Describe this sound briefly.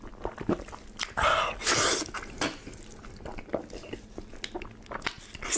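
A person eating braised pork knuckle close to the microphone: wet chewing and smacking clicks throughout, broken by about four short breathy bursts.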